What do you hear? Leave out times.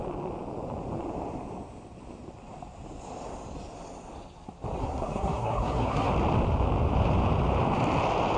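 Wind rushing over an action camera's microphone while snowboarding downhill, mixed with the board sliding over packed snow.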